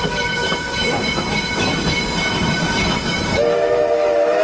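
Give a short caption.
Pennsylvania Railroad 0-6-0 steam locomotive running.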